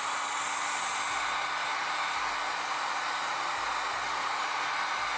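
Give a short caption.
Heat gun running steadily, blowing hot air over liquid resin in a silicone keycap mold to pop air bubbles.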